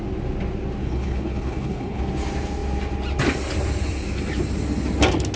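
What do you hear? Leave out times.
City bus interior: steady low engine rumble as the bus draws up to a stop.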